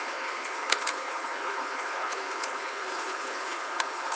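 Paper pieces and an aluminium ruler being handled on a cutting mat: light clicks and taps twice about a second in and once near the end, over a faint steady hum.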